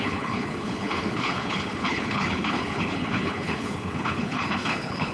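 JR 115-series electric train pulling out and moving away, its wheels clicking irregularly over rail joints and points over a steady rumble. A faint high squeal comes in near the end.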